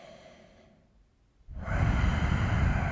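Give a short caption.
A person taking one full, slow breath.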